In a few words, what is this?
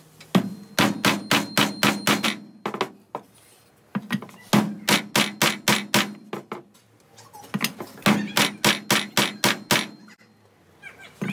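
hammer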